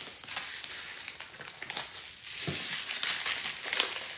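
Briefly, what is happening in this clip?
Pop Rocks candy popping and crackling on clear glue slime: a steady sizzling fizz of many tiny sharp pops. Candy packets rustle as they are emptied.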